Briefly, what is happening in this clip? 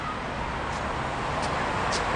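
City street traffic: a motor vehicle passing close by.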